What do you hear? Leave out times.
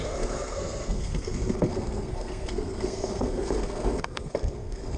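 Wind rushing over the microphone of a cyclocross bike ridden fast over grass, with the knobby tyres rumbling and the bike rattling and knocking now and then over bumps.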